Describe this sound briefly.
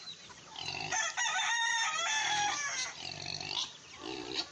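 Backyard chickens clucking and young chicks giving many short high peeps.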